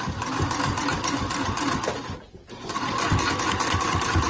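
Sewing machine stitching a seam along the folded edge of a cloth mask: a steady motor hum with the needle going up and down in a fast, even rhythm. It stops briefly about halfway through and then starts stitching again.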